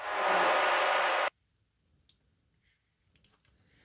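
A reverb-tail sweep effect sample previewed in Ableton Live's browser: a hissing wash of noise that swells up over about half a second, holds, and cuts off abruptly about one and a half seconds in. A few faint mouse clicks follow.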